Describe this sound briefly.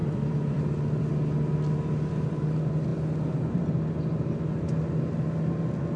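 Car engine and road noise heard from inside the cabin while driving at a steady speed: a steady low hum.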